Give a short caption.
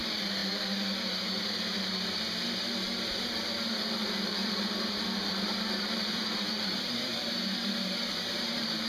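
Quadrotor's four electric motors and propellers whirring steadily in flight: a low hum that wavers a little in pitch as the thrust changes, over a strong high hiss of air from the props.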